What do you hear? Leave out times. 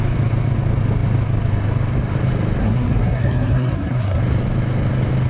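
Kawasaki Versys 650's parallel-twin engine through a Giannelli aftermarket exhaust while riding.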